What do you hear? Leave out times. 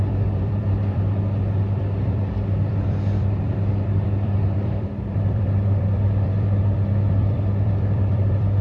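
Pet drying box's fan running with a steady low hum while it dries freshly bathed cats.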